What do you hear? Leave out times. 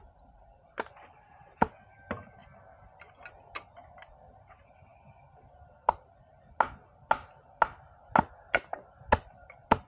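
Bolo knife chopping bamboo sticks against a log used as a chopping block.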